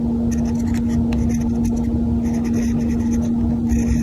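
A fine drawing point scratching softly over thin tracing paper in short strokes as a pattern is traced, with a steady low hum underneath.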